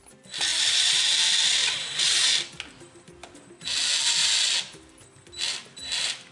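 Corded electric drill driving in the screws of a wall socket's faceplate. It runs in two main bursts, about a second and a half starting half a second in and about a second starting three and a half seconds in, with brief blips of the trigger between and after.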